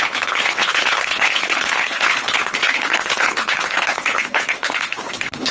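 Small audience applauding, many hands clapping at once; the applause thins out near the end.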